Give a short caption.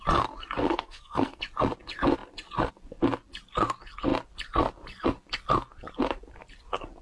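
Close-miked crunching of hard matcha ice being bitten and chewed: a dense, irregular run of sharp cracks as the ice is broken between the teeth.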